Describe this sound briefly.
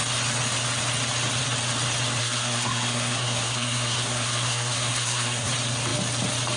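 Soybean sprouts and pork stir-frying in a wok: steady sizzling with occasional clacks and scrapes of wooden spatulas, over a loud steady low hum.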